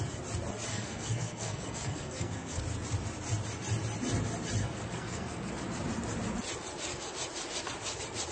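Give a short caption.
Hand wire brush scrubbing wet, rust-sludged steel of a hatchet head: fast scratchy back-and-forth strokes.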